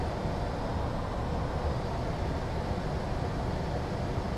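Steady rush of air and engine noise in a Boeing 737 NG flight deck during the initial climb after takeoff, with the engines still at takeoff thrust.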